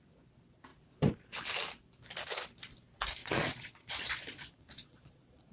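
A person chewing a mouthful of food, a run of short crackly chewing sounds roughly once a second between about a half and four and a half seconds in.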